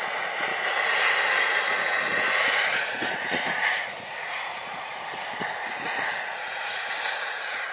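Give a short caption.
Radio-controlled model helicopter (Mobb PowerCat) flying with its JetCat PHT3 model turbine engine and rotor running: a steady turbine whine and rotor noise.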